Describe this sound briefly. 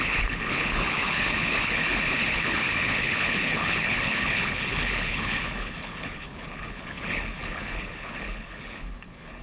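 Wind buffeting the microphone of an action camera on a rider at polo, with scattered knocks and rattles of a polo pony's hooves and tack as it canters.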